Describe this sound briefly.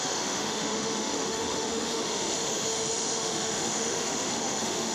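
Boeing 737 MAX 8's twin CFM LEAP-1B turbofan engines running at taxi power: a loud, steady jet rush with a constant whine as the airliner taxis.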